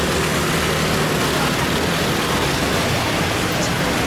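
Steady engine and road noise of a slow-moving vehicle in street traffic, with a low even hum.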